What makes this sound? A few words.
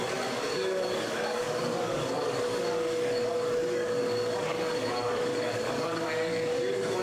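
vacuum cleaner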